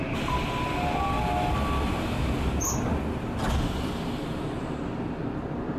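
Tokyu 5000 series commuter train running, heard inside the passenger car as a steady low rumble. There is one loud sharp clunk a little before three and a half seconds in.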